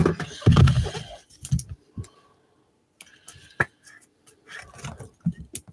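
Trading cards being handled by hand: a low bump about a second in, then scattered light clicks and plastic ticks as the cards are shifted and tapped.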